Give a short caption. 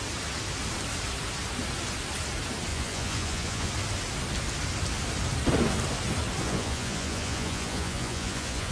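Steady rain hissing throughout.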